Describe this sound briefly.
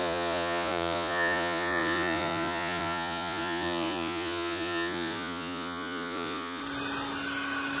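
EGO cordless leaf blower with a Stubby Nozzle Co drying nozzle running continuously, a steady motor whine over rushing air as it blows water off a car's wet panels.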